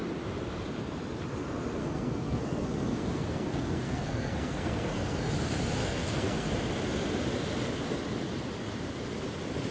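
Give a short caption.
Sea surf and wind on the microphone.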